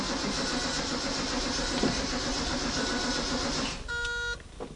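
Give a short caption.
Heard from inside the cabin: the dashboard warning buzzer sounds in short tones.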